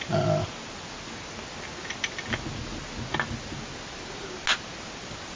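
Small metallic clicks and taps as a turned metal shaft is pushed and worked into the bore of a compressor wheel's hub, with one sharp, loud click a little over four and a half seconds in. The shaft is not an exact fit in the bore.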